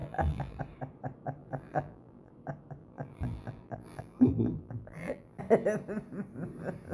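Stifled laughter: a person giggling in quick short pulses, breaking off and starting again.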